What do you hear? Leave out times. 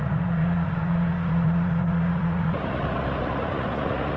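Tractor engine running at a steady pitch.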